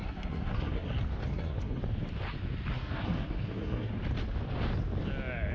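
Heavy wind buffeting on the microphone of a moving rider, a continuous low rumble. Near the end a brief wavering, higher-pitched sound rises over it.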